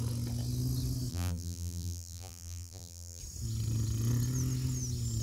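A steady low hum from a small motor, which cuts out for about a second and a half midway and then starts again, with a few faint clicks. Birds chirp softly near the end.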